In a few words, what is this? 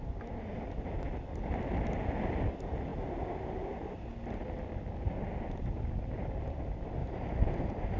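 wind noise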